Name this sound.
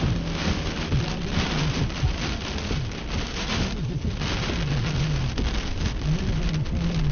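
rain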